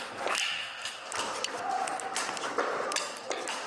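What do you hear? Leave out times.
Irregular sharp clicks and knocks of airsoft fire: shots and BBs striking hard walls, with faint distant voices.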